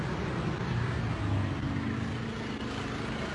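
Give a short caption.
Steady low rumble of engines and road traffic, with no distinct events standing out.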